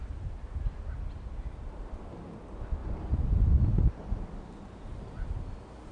вулиця Рєпіна, Вінниця, Вінницька область, Україна - Alley12,7sound6soundunderthebridge
Ukraine / Vinnytsia / project Alley 12,7 / sound #6 / sound under the bridge